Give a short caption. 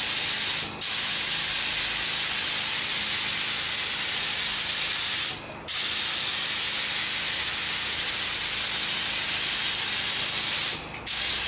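Compressed-air paint spray gun hissing steadily as it sprays a coat of paint.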